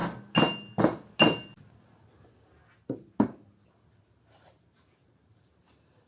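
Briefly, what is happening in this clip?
Pestle striking inside a mortar.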